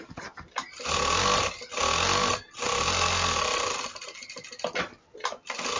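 Jack industrial straight-stitch sewing machine stitching in short runs of about a second, stopping and starting, with small handling clicks between runs while the fabric is repositioned. It is sewing a securing seam along the edge to fix the fabric to its stabiliser.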